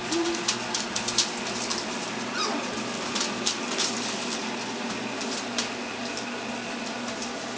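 Standard poodle puppies' paws patting and crinkling newspaper in short irregular clicks and rustles, over a steady low hum.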